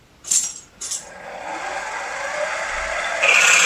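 Milling machine spindle starting and running up to speed with a long twist drill fitted, followed about three and a half seconds in by a sudden, much louder steady cutting noise as the drill bites into the steam-manifold casting.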